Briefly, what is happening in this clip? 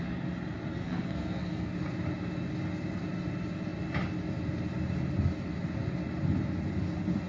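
Hitachi Zaxis 210F hydraulic excavator's diesel engine running steadily while it works, loading a dump truck.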